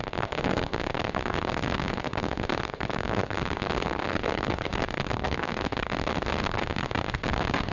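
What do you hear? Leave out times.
Freedom Star firework fountain's crackle finish.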